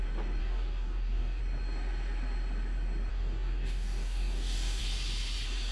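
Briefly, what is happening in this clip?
Cab sound of 1899 Rio Grande Southern No. 20, a 4-6-0 Ten-Wheeler steam locomotive, under way: a loud, steady running rumble from the engine and wheels on the rails.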